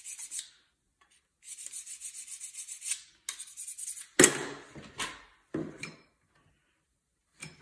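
A steel wood chisel is drawn in quick back-and-forth strokes across a handheld sharpener, a rapid rasping scrape in three short runs, to put a sharp edge back on it. In the second half a hammer strikes the chisel four separate times, driving it into the wood; the first blow is the loudest.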